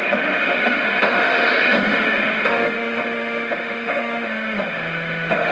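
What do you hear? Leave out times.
Shortwave AM reception on 3975 kHz through a JRC NRD-525 receiver's speaker: a dense wash of static and noise.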